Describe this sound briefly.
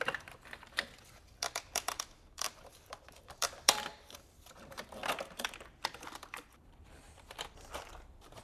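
Gloved hands working plastic engine-bay parts: irregular light clicks, ticks and rustling as connectors and clips are handled and unclipped.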